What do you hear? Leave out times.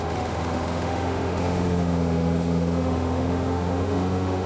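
Gas push mower's small engine running steadily at a constant speed under mowing load, getting gradually a little quieter as the mower moves away.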